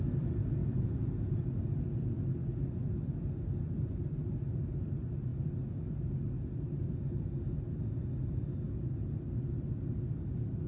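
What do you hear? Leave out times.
Jet airliner engines heard from inside the cabin: a steady hum with two held tones while the plane taxis.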